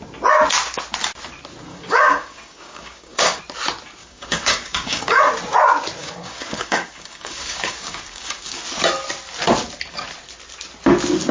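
A dog barking in short yips, about five times, over the rustle and knocks of a cardboard box and plastic packaging being handled.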